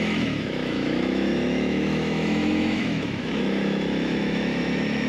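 Honda CRF300L's single-cylinder four-stroke engine under way, the revs climbing and dropping off twice, a little under half a second in and a little past the middle, as it is shifted up through the gears, then holding a steady pitch.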